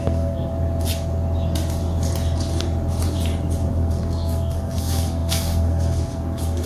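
Scissors snipping through folded black paper: a run of short, irregular cuts, over a steady low hum.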